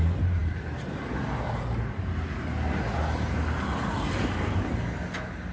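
A motor vehicle engine idling steadily close by, with road traffic noise behind it; a single short knock about five and a half seconds in.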